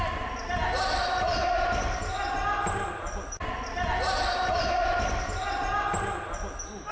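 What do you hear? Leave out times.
Live basketball game in a gym hall: the ball bouncing on the hardwood floor and footfalls, with players and spectators shouting.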